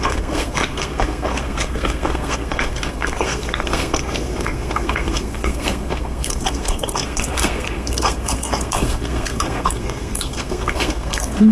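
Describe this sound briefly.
Close-miked chewing of a soft strawberry glutinous rice cake with red bean filling: quiet, sticky mouth clicks and smacks throughout.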